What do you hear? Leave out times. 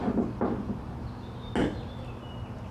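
Light clicks and knocks of a small primer bottle and its cap being handled, opened and set down on a plastic truck bedliner.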